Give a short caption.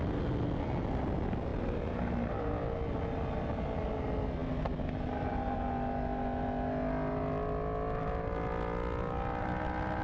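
Yamaha R1 inline-four sport bike engine heard onboard while riding canyon curves, its pitch climbing and falling as the throttle is opened and rolled off, with several sudden drops in pitch, over a constant rush of wind noise.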